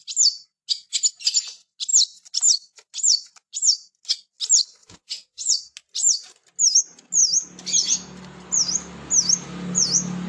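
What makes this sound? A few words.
shrike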